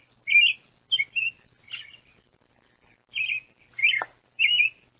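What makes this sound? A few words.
bird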